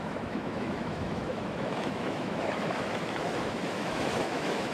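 Water rushing and splashing along a racing sailboat's hull as it drives through choppy waves, with wind buffeting the microphone. The sound swells a little in the middle.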